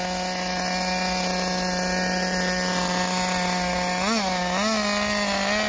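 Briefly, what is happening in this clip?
Small nitro engine of a radio-controlled Subaru Impreza rally car idling steadily, with a few light throttle blips.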